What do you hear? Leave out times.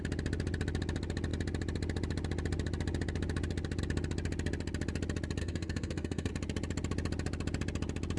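Boat engine running steadily at a constant speed, with a fast, even pulse.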